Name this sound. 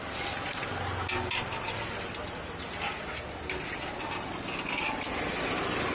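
metal utensils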